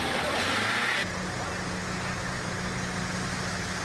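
Street noise with voices in the first second, then an abrupt cut to a steady low hum of idling vehicle traffic.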